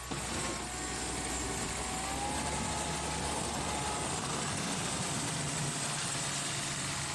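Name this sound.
mower engine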